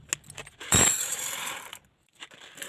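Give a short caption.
Kitchen restocking sounds in short takes separated by brief silences: a plastic bag crinkling as dry food pours and rattles into glass and steel containers, with sharp clinks and scrapes of the containers on a table.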